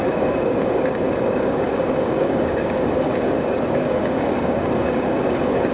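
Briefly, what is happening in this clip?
Class 20 diesel locomotive D8059's English Electric 8SVT engine idling steadily at close range.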